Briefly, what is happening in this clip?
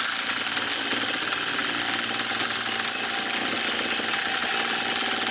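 Cordless impact driver hammering continuously on a socket, running down a VW Beetle axle nut to draw the hub, spacer and bearings together.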